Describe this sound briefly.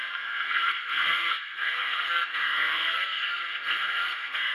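Motocross bike engine, heard from on the bike, revving up and easing off again and again as it is ridden round a dirt track.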